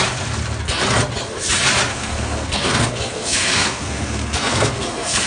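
Multihead weigher vertical packing machine running through its bagging cycle: a rushing, rattling noise comes about once a second, over a low motor hum that stops and starts with each cycle.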